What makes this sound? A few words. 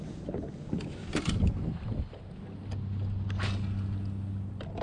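boat motor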